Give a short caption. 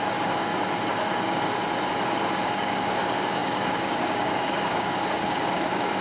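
Willis 1250 Microcut knee-type milling machine running under power: a steady mechanical whir with a steady mid-pitched whine.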